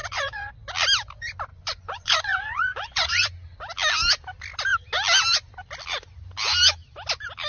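Ringneck parakeets chattering: a quick run of short, squeaky calls that bend up and down in pitch, one or two a second. A faint low hum runs underneath.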